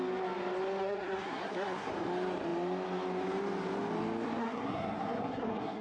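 Rallycross car engines running at high revs around the track. The engine pitch drops about one and a half seconds in and climbs again.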